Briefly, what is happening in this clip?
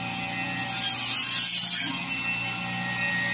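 Band saw running with a steady motor hum.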